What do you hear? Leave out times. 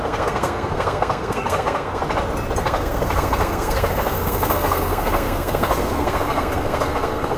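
A train passing over a level crossing: steady loud rumble and rail noise from the wheels on the track, with light clatter.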